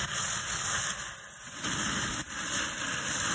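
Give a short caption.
A 1980s-era Black Cat Gold Glittering Flower fountain firework burning, with a steady hiss of spraying sparks.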